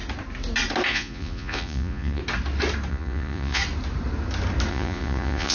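A handful of light clicks and knocks from the plastic casing of an all-in-one PC being handled on a glass counter, the sharpest near the end, over a steady low hum.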